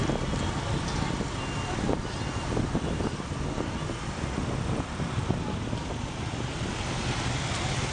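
Steady motor-scooter ride through busy street traffic: the scooter's small engine running and the low rumble of the motorbike traffic around it.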